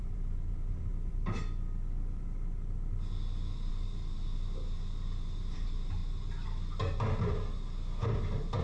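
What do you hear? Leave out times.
Washing up at a stainless-steel kitchen sink.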